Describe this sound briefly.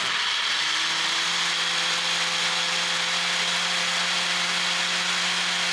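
Single-serve bullet-style blender running, blending a fruit and protein-powder smoothie. A couple of knocks as the cup is set on the motor base.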